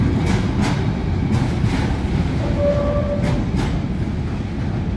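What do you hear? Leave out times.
Container freight wagons rolling past: a steady rumble with irregular clacks of wheels over rail joints, and a few short wheel squeals.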